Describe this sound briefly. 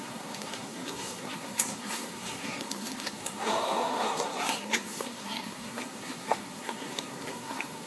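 A person chewing a big mouthful of bacon cheeseburger with the mouth closed: many small mouth clicks and smacks over a faint steady hum.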